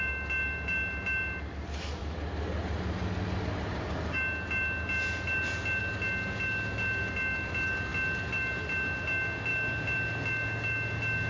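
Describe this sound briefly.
Diesel freight train passing with a steady low engine rumble.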